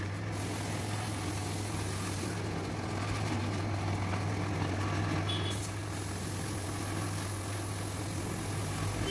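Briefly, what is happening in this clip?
Compressed-air paint spray gun hissing steadily as green paint is sprayed onto tractor parts, the hiss breaking off briefly a few times as the trigger is let go, over a steady low machine hum.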